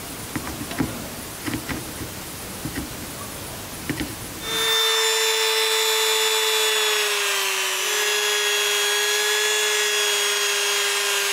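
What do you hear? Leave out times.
Hand-held rotary tool spinning a small polishing wheel against a bar of green polishing compound.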